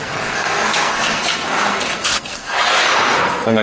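A long metal stair being dragged and handled across a rubble-strewn concrete floor: metal scraping in noisy swells, with a few knocks and clanks.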